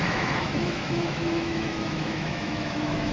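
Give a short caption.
Scania K113CRB coach's rear-mounted 11-litre straight-six diesel pulling hard under kickdown, heard from inside the saloon, the engine note climbing.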